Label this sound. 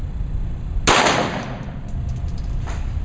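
pistol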